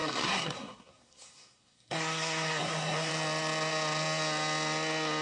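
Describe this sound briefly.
Methanol-fuelled model engine driving the ducted fan of an RC L-39 Albatros jet, running at steady revs.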